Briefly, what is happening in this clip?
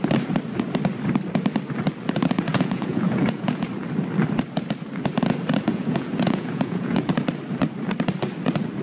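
Aerial fireworks bursting in a rapid, unbroken barrage.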